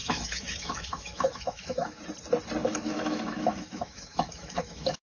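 A thin stream of water running from a tap, a steady light hiss, while a cat laps at it, making repeated small irregular wet clicks.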